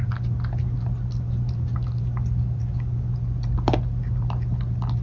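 Cat eating soft food from a ceramic bowl: faint wet chewing and licking clicks, with one sharper click a little after three and a half seconds in, over a low steady hum.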